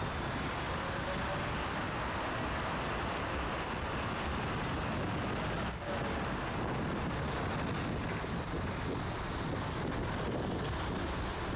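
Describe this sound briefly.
Steady traffic noise mixed with wind rush on a bike-mounted camera, heard while riding slowly among cars and trucks in heavy city traffic.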